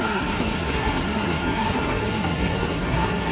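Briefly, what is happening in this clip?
Case IH Axial-Flow 6140 combine harvester driving past, its engine and drives giving a steady loud drone with a high whine.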